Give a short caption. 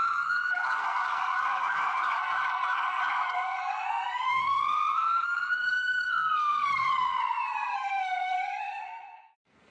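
Police siren of a 2016 Ford Explorer police SUV, run from a Feniex 4200 siren controller and cycling through its tones. A wail rises.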